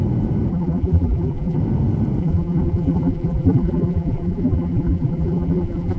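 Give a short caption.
Airliner cabin noise in flight.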